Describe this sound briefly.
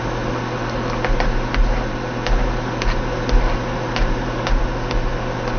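Portable induction cooktop running with a steady hum while a steel pot of water heats and boils.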